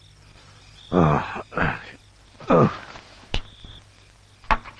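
A man groaning drowsily as he wakes: three short moans in a row, each falling in pitch, the third the loudest. Two sharp clicks follow.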